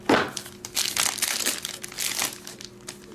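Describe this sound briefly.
Cardboard box and plastic card bag being handled by hand: irregular crinkling and rustling.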